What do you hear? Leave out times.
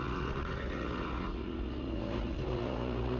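Pit bike engine revving up and down again and again, heard from on board as the bike is ridden hard round a dirt motocross track.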